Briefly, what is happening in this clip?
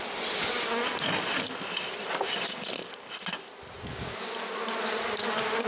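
Carniolan honey bee colony humming steadily in the opened hive, with scattered sharp knocks and taps as the hive is worked.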